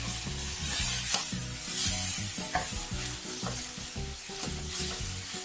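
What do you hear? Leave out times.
Tomato wedges and green onion sizzling in a nonstick frying pan while being stirred with a wooden spatula.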